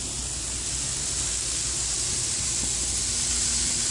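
Steady sizzle of pork cutlets and vegetables cooking on a hot gas grill, getting a little louder from about a second in as more cutlets go onto the grate.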